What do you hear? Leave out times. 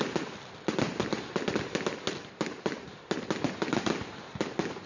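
Aerial fireworks display in full flow: a dense, continuous barrage of bangs and crackles from shells bursting overhead.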